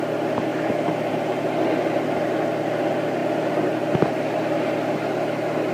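A steady low mechanical hum, with a few faint taps, the clearest about four seconds in.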